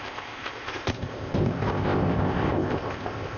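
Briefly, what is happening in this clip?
Fireworks salute.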